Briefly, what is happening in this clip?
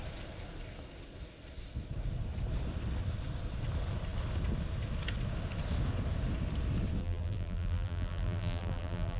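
Wind buffeting an action camera's microphone on a moving road bike, a steady low rumble mixed with tyre noise on asphalt.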